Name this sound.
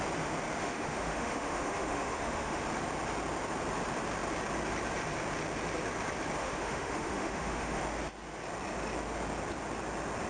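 diesel locomotive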